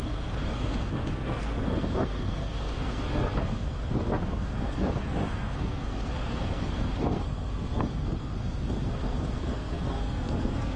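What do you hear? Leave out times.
Car driving along a street: steady road and wind noise.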